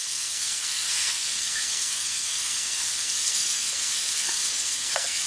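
Nitrogen plastic welder's hot-gas nozzle hissing steadily while it melts a polyethylene welding rod into a crack in a high-density polyethylene reservoir. A few faint clicks come near the end.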